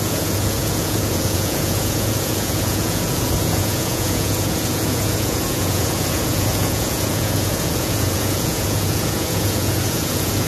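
Mixed seafood (squid, shrimp, mussels and white fish) sizzling and simmering in its own juices in a hot wok: a steady hiss with a low hum underneath.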